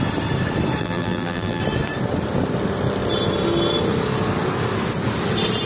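Muddy floodwater rushing across a road: a steady, dense rushing noise.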